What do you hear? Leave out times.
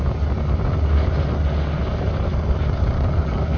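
Fishing boat's engine running at a steady low drone, with a wash of water and wind noise over it.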